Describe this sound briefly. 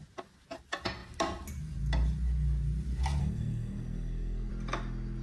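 Butter sizzling under bread slices toasting on a flat iron tawa, with a wooden spatula scraping and tapping the pan now and then.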